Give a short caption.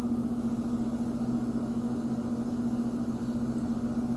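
A steady low electrical hum, holding one pitch and level throughout.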